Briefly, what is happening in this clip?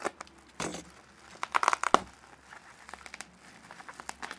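Plastic bubble wrap crinkling and crackling as it is handled and unwrapped, in scattered bursts.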